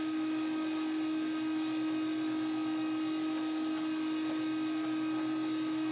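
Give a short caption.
Cleereman Lumber Pro thin-kerf band mill running and sawing through a log: a steady mechanical whine over a constant hum.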